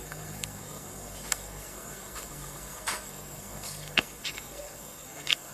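Scattered footsteps and sharp snaps on rubble and dry debris, the loudest about four seconds in and again about five and a half seconds in, over a steady high chirring of crickets.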